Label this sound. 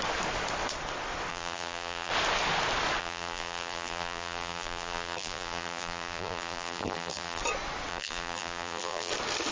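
wind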